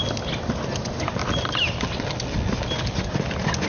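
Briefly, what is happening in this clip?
Hoofbeats of a ridden horse moving around a dirt arena, a run of irregular strikes throughout.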